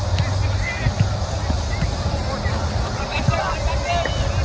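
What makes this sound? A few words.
voices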